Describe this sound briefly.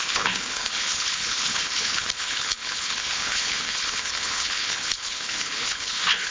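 Thinly sliced onions sizzling in hot oil in a small pan as they soften, with metal tongs clicking against the pan every so often as they are stirred.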